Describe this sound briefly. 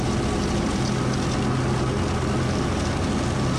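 Kubota M4-071D diesel tractor running steadily at a constant engine speed, driving a Woods BW12 batwing rotary mower.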